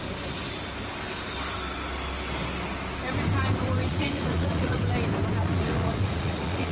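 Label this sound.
machine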